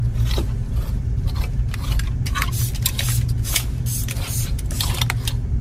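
Scissors cutting through paper pattern: a run of faint, irregular snips and paper crackle, stopping shortly before the end, over a steady low room hum.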